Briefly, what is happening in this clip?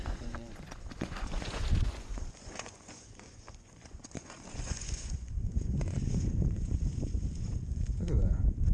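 Wind rumbling on the camera microphone, mixed with rustling and handling noises and brief muffled voices.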